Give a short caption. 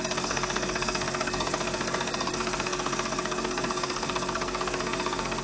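Pre-war Meccano oscillating-cylinder steam engine running steadily on compressed air: a rapid, even beat of exhaust puffs and small-mechanism rattle, with a steady hum underneath.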